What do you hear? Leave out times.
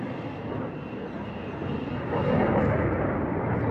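F-16 fighter jet's single-engine jet noise in flight.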